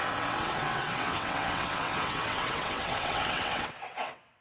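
Impact wrench spinning the rear upper shock bolt out of a Ram 1500's shock mount. It runs without a break for about four seconds, then gives two or three short bursts near the end.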